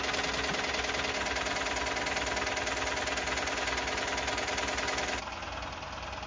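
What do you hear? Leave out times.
Industrial sewing machine stitching a zigzag seam in sailcloth: a fast, even clatter of needle strokes.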